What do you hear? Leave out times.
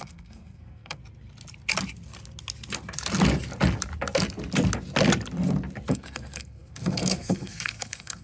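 A run of sharp cracks and clicks as plastic vacuum housing is cut with tin snips and parts are handled.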